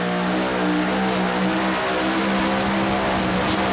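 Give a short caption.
Supercharged engine of a Pro Mod two-wheel-drive pulling truck at full throttle.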